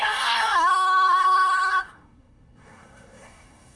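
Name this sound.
singing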